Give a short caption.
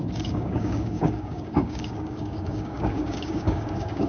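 Narrow-gauge steam locomotive passing close by.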